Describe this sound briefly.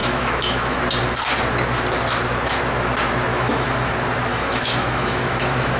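Eating sounds from crispy fried croaker fish.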